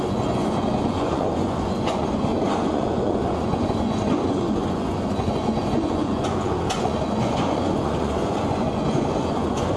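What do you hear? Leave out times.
Freight train tank cars rolling past close by: a steady, loud rumble of steel wheels on rail, with the click of wheels over rail joints now and then.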